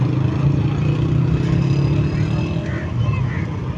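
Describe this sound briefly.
Small motorcycle engines running as the bikes pass close by.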